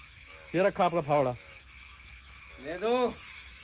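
A man's voice raised in two loud outbursts without clear words, about a second in and again near three seconds, over a steady background of frogs croaking.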